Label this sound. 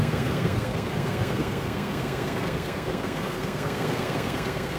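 rain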